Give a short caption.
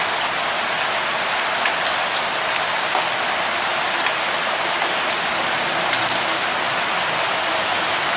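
Steady rain falling, an even hiss with scattered drop ticks.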